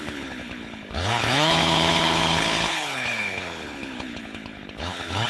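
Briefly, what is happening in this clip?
Two-stroke chainsaw cutting branches off a felled conifer.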